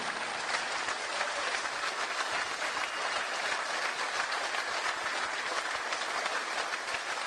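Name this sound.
applause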